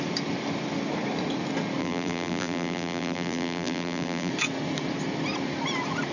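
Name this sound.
background noise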